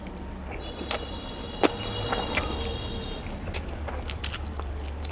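Close-up chewing and gnawing on a curried chicken leg bone: scattered sharp crunches and clicks of teeth on bone and meat, the loudest crunch about one and a half seconds in.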